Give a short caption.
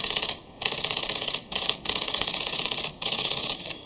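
IBM 1130 console printer, a Selectric typeball I/O Writer, typing a test: long runs of rapid, repeated typeball strikes as it prints rows of the same character, with its print solenoids tripped by hand. The runs of typing stop and start several times, with short pauses between them.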